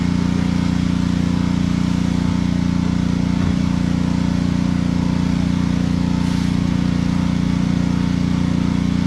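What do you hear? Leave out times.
Gas pressure washer running steadily, its small engine droning without let-up under the hiss of the water jet as the machine is sprayed down.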